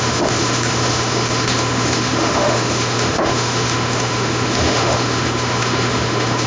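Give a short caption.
Leftover beef tallow and steak drippings in a hot frying pan, ticking faintly.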